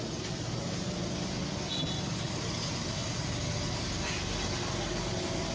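Steady low background rumble with a single sharp click about two seconds in.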